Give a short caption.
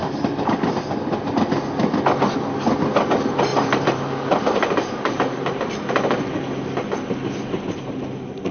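Ohmi Railway two-car electric train, set 808F, passing at a distance.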